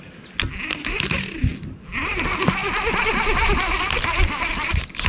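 Baitcasting reel: a sharp click about half a second in, then the handle is cranked for about three seconds with a steady gear whir. A dull thump of handling near the end.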